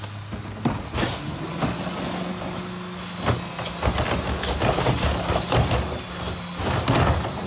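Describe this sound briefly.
Mack MRU garbage truck with a McNeilus rear-loader body: the diesel engine runs steadily while trash carts bang and clatter against the hopper.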